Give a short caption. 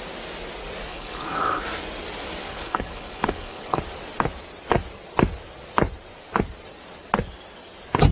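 Crickets chirping steadily in a fast pulsing trill.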